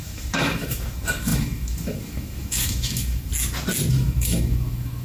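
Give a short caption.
Irregular small clicks, taps and rattles of a black plastic wall bracket and its hardware being handled and pressed against a wall during fitting.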